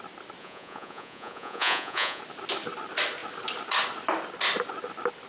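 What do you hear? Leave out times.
Chess clock buttons being hit and wooden chess pieces set down on the boards: a couple of dozen sharp clicks, irregular and sometimes in quick pairs.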